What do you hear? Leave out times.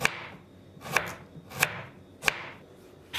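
Kitchen tap running briefly.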